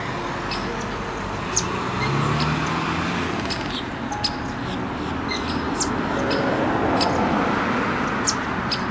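Steady hum of road traffic with short, high chirps of small birds scattered through it, about a dozen in all.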